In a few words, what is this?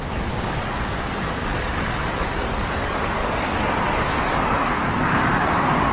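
bird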